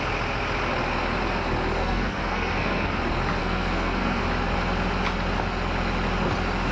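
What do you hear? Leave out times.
A heavy engine running steadily.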